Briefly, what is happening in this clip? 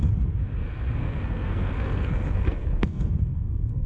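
Aerial fireworks shells bursting overhead.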